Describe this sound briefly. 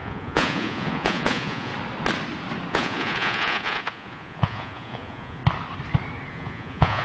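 Aerial fireworks shells bursting one after another.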